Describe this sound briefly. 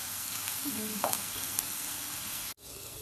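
Chopped onions and green peppers sizzling in oil in a frying pan. After a quieter stretch with a few sharp knocks, diced tomatoes sizzle more loudly in the pan.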